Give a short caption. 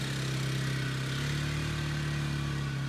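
ATV engine running steadily.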